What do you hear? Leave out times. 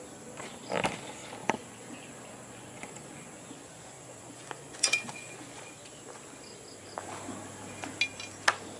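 Golok (machete) blade chopping an 8 mm steel rod laid across an anvil: a series of sharp metallic clanks, several with a short ring.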